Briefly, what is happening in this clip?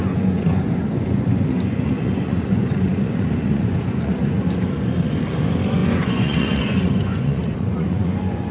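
Steady low rumble of motor vehicles.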